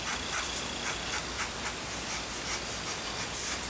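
Steel dip pen nib scratching across paper in short, quick hatching strokes, about three a second at first, then sparser.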